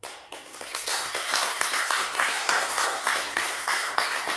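Audience applauding, starting suddenly just after the start, with one person clapping loud and close by.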